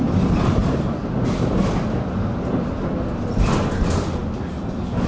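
Tram running along its rails, heard from inside the car: a steady low rumble with a few sharp clacks, two of them about two-thirds of the way through.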